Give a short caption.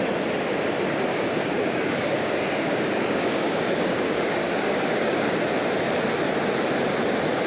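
Mountain stream running high, rushing over rocks and small cascades in a steady, even wash of water.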